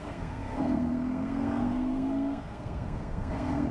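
Honda CBR250R's single-cylinder engine, fitted with a BMC performance air filter, pulling under way. Its pitch dips sharply at the start, climbs steadily, falls away about two and a half seconds in and rises again near the end. Wind rushes over the microphone.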